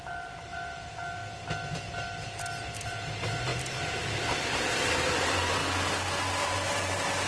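Kanto Railway KiHa 2300 series diesel railcars pass close by under power: their diesel engines run loud with a steady low drone, working hard enough to put out black exhaust. In the first half a level-crossing bell dings about twice a second with a few wheel clacks over rail joints, then the engine noise swamps it.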